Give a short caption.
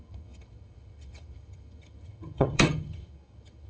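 Small handling sounds of a seal ring being pressed into the metal cup of a bike-pump part by hand: faint scattered clicks and rubbing.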